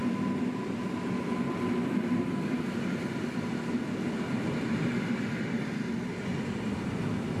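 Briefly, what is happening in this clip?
A train passing on the line.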